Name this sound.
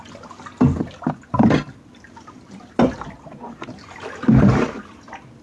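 stirred water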